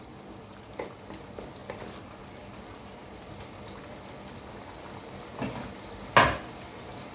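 Tomato, onion and pepper sauce sizzling in a frying pan while being stirred with a wooden spatula, with a few light scrapes. About two-thirds through, a single sharp clank.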